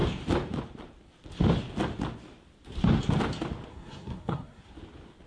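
Several dull thumps, irregularly spaced and heavy in the low end: a gymnast's feet and body landing on padded gym mats.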